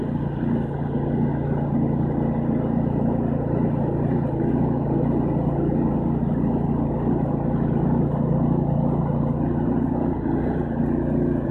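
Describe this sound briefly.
Engine of a riding garden tractor running steadily under way.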